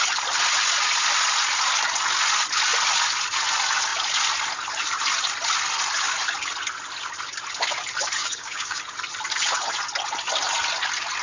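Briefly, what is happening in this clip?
A handheld shower head sprays water over a dog's wet coat and onto the shower floor, rinsing the dog.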